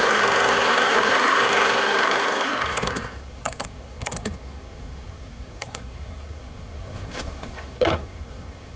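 A steady hiss of film-style static for about three seconds, then a quiet stretch with scattered sharp taps of someone typing on a computer keyboard, the loudest tap about eight seconds in.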